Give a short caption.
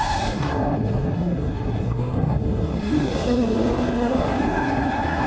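Geprc Mark 5 FPV quadcopter's brushless motors whining at a steady pitch.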